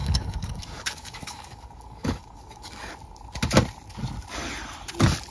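Hatchet chopping firewood on a wooden chopping block: three sharp knocks about a second and a half apart.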